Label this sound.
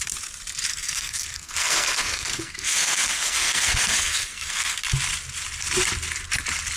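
dry leaves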